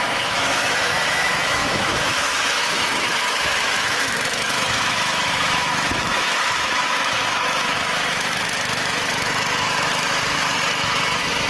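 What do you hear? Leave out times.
The restored Mott hammer knife (flail) mower's Clinton gas engine running steadily, with no change in speed.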